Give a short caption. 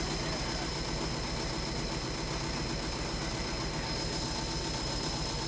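Dexter Triple Load front-loading washer running loudly: a steady high-pitched whine over a low rumble.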